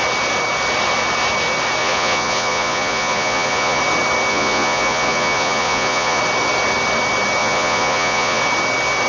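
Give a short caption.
Corded electric pet clippers running steadily, their motor and blade giving a continuous whirring hum with a thin high whine, while trimming a Yorkshire terrier's coat.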